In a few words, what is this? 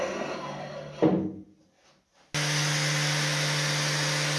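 power saw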